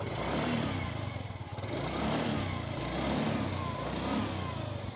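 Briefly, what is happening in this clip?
Yamaha Mio i 125 scooter's single-cylinder four-stroke engine running with a new ignition coil and spark plug cap fitted, smooth and with little vibration.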